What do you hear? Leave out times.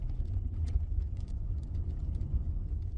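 Small irregular knocks and clicks from the steering column of a 2021 Toyota Hilux over a steady low road rumble, picked up from under the dashboard while driving on a rough dirt road. The knocking is a recurring steering-column noise in this model year, worse on dirt than on asphalt.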